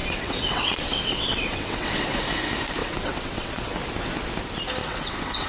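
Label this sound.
bird song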